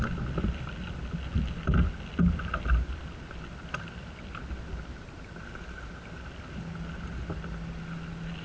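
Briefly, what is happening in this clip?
Small sailing yacht under way: a steady rush of water and wind, broken by a few sharp knocks and thumps from the boat.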